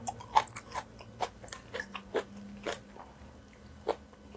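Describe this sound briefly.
Close-miked eating sounds: a person chewing and biting food.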